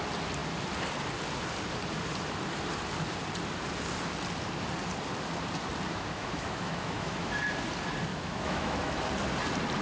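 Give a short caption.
Car ferry's engines and propellers churning the sea, mixed with waves and strong wind on the microphone.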